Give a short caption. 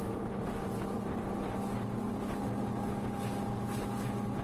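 Bass boat's outboard motor running at speed across open water.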